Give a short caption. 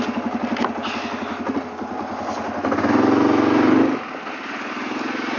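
ATV engine running while riding.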